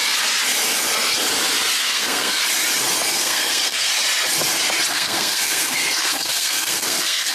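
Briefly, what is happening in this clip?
Car wash vacuum hose running, its plastic nozzle sucking over the car's floor carpet: a loud, steady rush of suction.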